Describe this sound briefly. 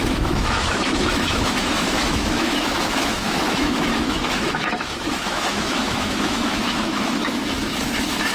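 Outrider Coyote electric 4WD ATV driving over leaf-covered ground: tyres crackling and crunching over dry leaves and twigs, over a steady low hum from the drivetrain.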